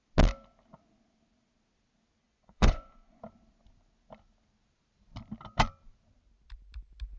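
Two shots from a 20-bore over-and-under shotgun, about two and a half seconds apart, the first about half a second in, each with a short echoing tail. A few lighter clicks and a sharp knock follow about five and a half seconds in, then a low rumble near the end.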